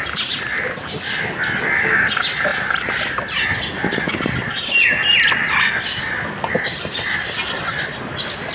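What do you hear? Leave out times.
Budgerigars chattering and warbling without a break: a dense stream of short chirps and squeaks.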